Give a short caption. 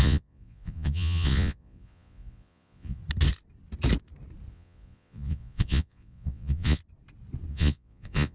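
Cordless impact wrench running down the ring gear bolts on a limited-slip differential.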